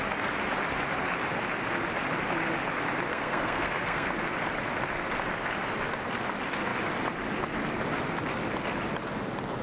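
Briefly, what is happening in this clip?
Audience applauding steadily after a concert.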